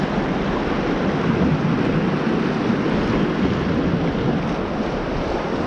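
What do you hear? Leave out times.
Sea surf: waves washing in and breaking against shoreline rocks, a steady rush of water.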